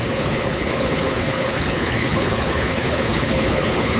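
Steady outdoor background noise with a faint steady hum, heard through a phone's microphone.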